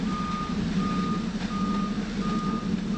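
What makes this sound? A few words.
backup alarm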